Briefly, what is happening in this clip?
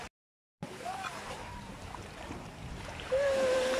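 Small sea waves washing onto a sandy shore, with wind on the microphone.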